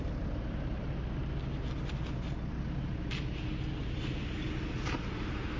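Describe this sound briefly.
Diesel engines of the tractor and telehandler idling steadily, with scattered sharp clicks.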